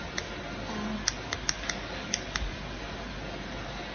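About eight sharp clicks, several in quick succession, over a steady background hiss, then only the hiss for the last couple of seconds: a computer being clicked to step through presentation slides.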